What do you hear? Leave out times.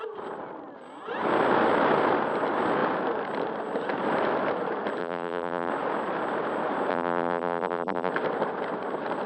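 Onboard-camera audio of a radio-controlled P-51D Mustang on the runway: a steady rushing of propeller wash and motor noise over the microphone.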